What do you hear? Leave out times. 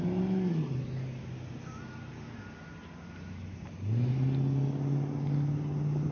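Road vehicles accelerating past, engine pitch rising.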